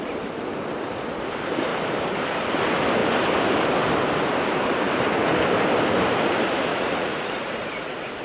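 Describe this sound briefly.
Sea surf breaking on a beach.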